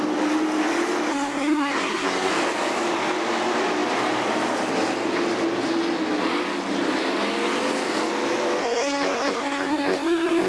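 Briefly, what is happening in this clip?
Several dirt-track super stock race cars running at speed around the oval, their engines droning together. The pitch wavers up and down as they accelerate and lift through the turns.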